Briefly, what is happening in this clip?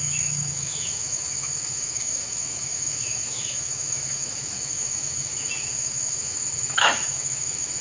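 Steady, high-pitched chorus of insects, with a few faint short clicks or splashes.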